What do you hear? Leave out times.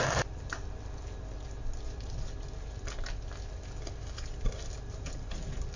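Small electric kitchen appliance motor running, its pitch wavering as it works.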